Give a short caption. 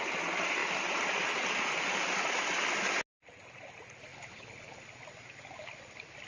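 Small stream cascading over rocks: a steady rush of running water.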